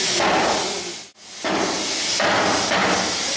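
Sledgehammer blows on a flanged steam-locomotive firebox tube plate during its final straightening: four sharp, heavy strikes spaced about half a second to two seconds apart, each followed by a ringing smear.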